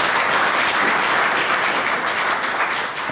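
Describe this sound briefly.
Audience applauding.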